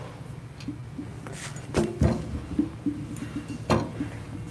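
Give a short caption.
Handling clicks and knocks of MōVI Wheels controller parts as they are unclamped and set down.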